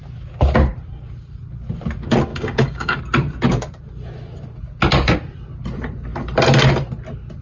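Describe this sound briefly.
Irregular clicks and knocks of small objects being handled, with brief rustling.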